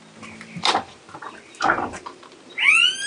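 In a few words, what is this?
rocker switch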